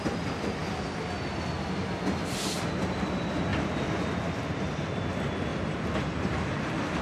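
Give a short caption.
Class 66 diesel-electric freight locomotive approaching and passing close by.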